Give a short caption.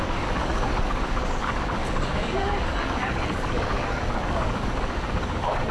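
Steady low outdoor noise, with scattered voices of people talking and a few faint clicks.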